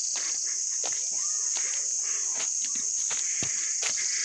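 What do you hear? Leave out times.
Steady high-pitched chorus of insects buzzing in a pine forest, with scattered soft clicks and knocks throughout.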